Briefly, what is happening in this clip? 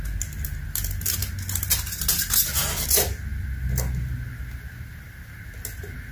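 Steel head gasket for a Ford 4.6 four-valve V8 clicking and scraping against the head studs and block deck as it is lowered over the studs into place. The light, irregular metallic clicks and rasps are scattered over most of the time, with a faint steady high hum underneath.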